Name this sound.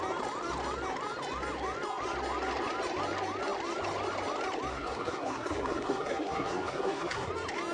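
siren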